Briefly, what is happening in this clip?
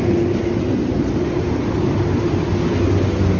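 Road traffic on a busy multi-lane road, with vehicles passing continuously.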